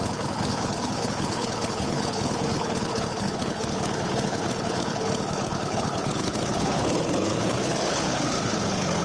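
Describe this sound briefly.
A few clicks.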